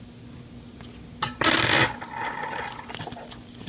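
A small metal object drops and clatters in a quick burst of rattling clicks about one and a half seconds in, followed by a short fading metallic ring.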